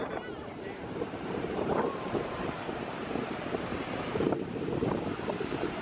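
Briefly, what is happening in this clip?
Ocean surf breaking and washing up on a sandy beach, with wind buffeting the microphone.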